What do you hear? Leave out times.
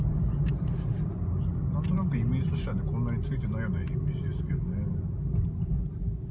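Steady low rumble of engine and road noise inside the cabin of a Mazda Demio XD, its 1.5-litre four-cylinder turbodiesel pulling the car along at town speed.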